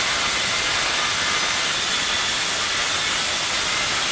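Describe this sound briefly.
A few handling knocks.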